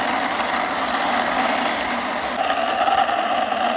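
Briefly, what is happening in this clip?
A vehicle engine running with some revving.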